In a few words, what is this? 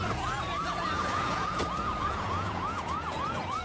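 police siren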